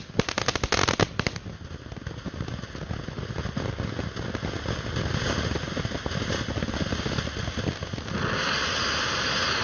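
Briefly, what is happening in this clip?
Weco Ocean of Lights fountain firework burning. It opens with dense crackling.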